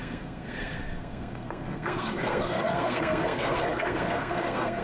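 A spatula scraping and stirring around a skillet of simmering orange and lemon butter sauce, getting louder from about two seconds in.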